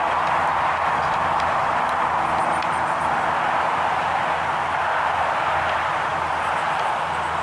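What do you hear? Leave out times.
Steady background noise with no rocket motor or engine sound, and a few faint, short high chirps scattered through it.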